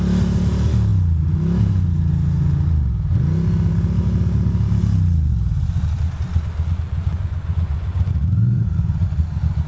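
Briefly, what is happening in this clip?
Ducati Monster 620's air-cooled L-twin engine running under the rider at low speed.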